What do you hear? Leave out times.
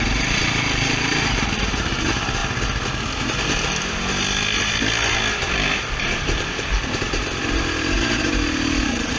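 Enduro dirt-bike engines running, idling with the pitch rising and falling in several revs.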